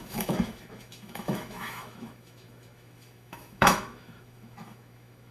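Long knife cutting through smoked beef ribs on a wooden cutting board: a run of scattered knocks and scrapes as the blade works through the meat and meets the board, then one sharp, louder knock about three and a half seconds in. A steady low hum sits underneath.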